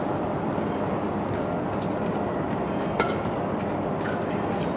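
Steady arena crowd noise with sharp racket strikes on a badminton shuttlecock during a rally, one about three seconds in and a louder one near the end.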